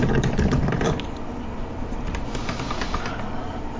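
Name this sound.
lock handling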